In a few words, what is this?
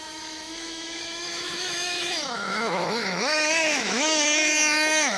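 RC car engine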